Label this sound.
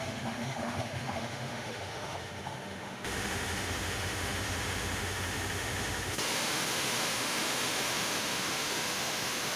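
water flow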